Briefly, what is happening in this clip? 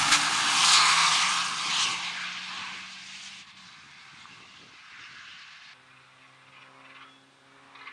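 Rally cars running flat out on a gravel stage: engines revving hard and dropping in pitch as they go past, with the pitch stepping at gear changes and gravel and tyres hissing.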